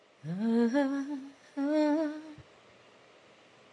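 A woman humming two short phrases with her mouth closed: the first slides up into a held note about half a second in, and the second, a held note, ends a little after two seconds.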